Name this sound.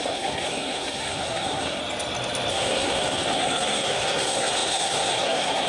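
RC truck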